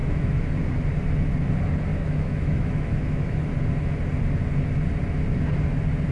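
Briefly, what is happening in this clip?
Steady mechanical hum with hiss, even in level throughout.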